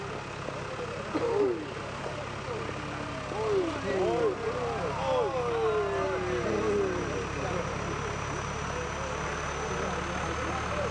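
Diesel engine of a Steyr 9094 tractor running steadily at low speed as it tows a passenger wagon past, getting louder toward the end as it comes close. People's voices can be heard over it.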